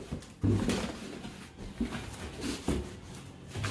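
Cardboard shipping box being opened by hand: two sharp knocks from the flaps and box near the start and about half a second in, then softer rustling and small knocks as the flaps are spread and the contents handled.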